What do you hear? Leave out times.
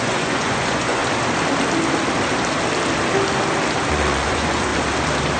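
Steady rain pouring down on garden foliage and a puddled yard, an even hiss of many drops.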